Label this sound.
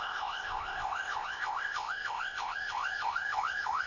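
siren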